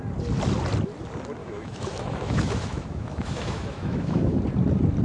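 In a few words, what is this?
waves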